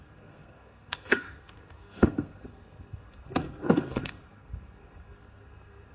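Sharp clicks and knocks of a cast aluminium gear reduction housing and its small parts being handled and set down on a workbench during disassembly: a couple of clicks about a second in, one at two seconds, then a cluster of knocks near four seconds.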